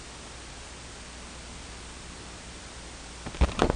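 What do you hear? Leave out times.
Steady hiss.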